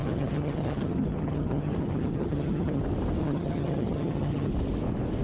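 Wind buffeting the microphone on a fast-moving speedboat, over the steady running of the boat and the rush of water from its wake.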